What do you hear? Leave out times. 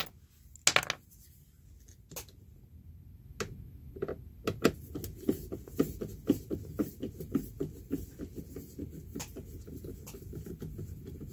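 Screwdriver turning out screws from a Sanicompact macerator toilet's plastic housing.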